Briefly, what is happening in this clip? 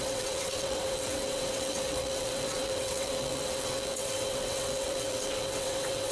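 Friction down-tube shifter parts being unscrewed by hand: a few faint metallic clicks.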